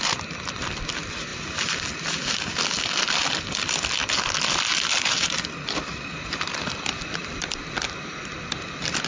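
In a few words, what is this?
plastic packet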